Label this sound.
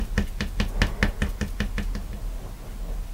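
paintbrush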